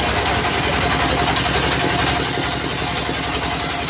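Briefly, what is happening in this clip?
Stationary diesel engine running steadily with a fast, even pulse, driving a band sawmill as a timber beam is fed through the blade.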